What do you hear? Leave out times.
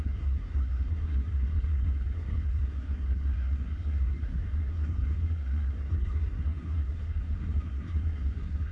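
Boeing 757 cockpit noise in flight: a steady low rumble of airflow and engines, with faint steady tones above it.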